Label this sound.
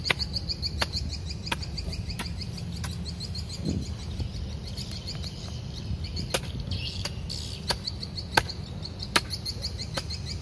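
hoe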